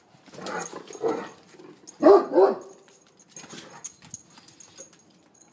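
Great Dane barking: a few short vocal sounds, the loudest two barks in quick succession about two seconds in.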